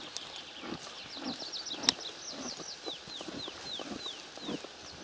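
A small songbird singing a run of short, high, downslurred whistled notes, quick at first and then slower and lower, over soft thuds and rustles of a horse shifting about in the grass.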